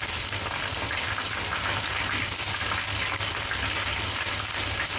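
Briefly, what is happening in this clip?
A wooden spoon knocks against a stainless steel bowl a handful of times while mixing chicken pieces with flour and egg batter.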